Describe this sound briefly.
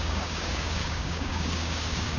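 Boat's outboard motor running under way, with wind and water rushing past.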